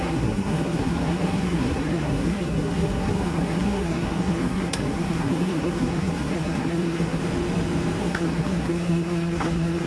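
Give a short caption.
Boeing 737-800's CFM56 turbofan engines idling during taxi, heard from inside the cabin: a steady hum with a few steady tones and the odd faint tick.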